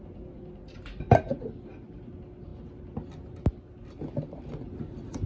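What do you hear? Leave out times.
A Skyfolio insulated mug and its plastic lid being handled: a run of light clicks and taps as the lid is turned and fitted onto the mug.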